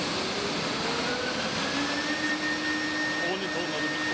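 CNC woodworking machining center running: the router spindle and its dust extraction make a loud, steady noise. About a second in, a whine rises a little in pitch and then holds steady.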